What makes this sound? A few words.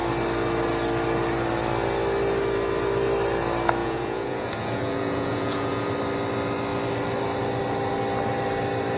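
spray gun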